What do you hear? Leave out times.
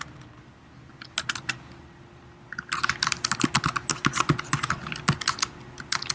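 Typing on a computer keyboard.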